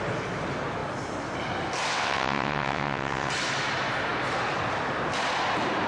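Three sharp bangs about 1.5, 3.5 and 5 seconds in, each ringing out through the rink, over a steady loud rushing noise.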